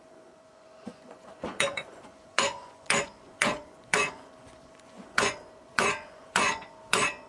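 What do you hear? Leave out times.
Hammer blows on a MIG-welded aluminium fillet-weld test piece held in a vice, a destructive test of the weld: a few light taps.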